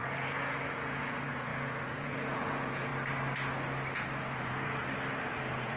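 Robinson R44 helicopter flying low past, a steady drone from its six-cylinder piston engine and rotors. A couple of sharp clicks come about three and a half seconds in.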